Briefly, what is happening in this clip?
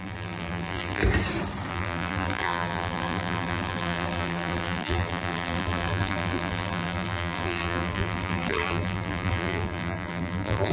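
Kitchen cooking sounds.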